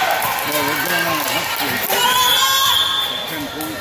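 Players and spectators calling out and shouting in a gymnasium during a volleyball rally, with a few sharp knocks of the ball being played.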